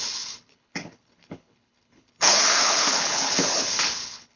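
Cordless drill-driver backing screws out of a grand piano's lid hinge. The motor runs briefly and stops, then a couple of small clicks follow, then it runs again for about two seconds and winds down, with a click just after.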